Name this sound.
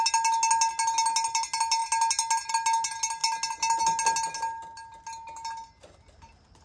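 bell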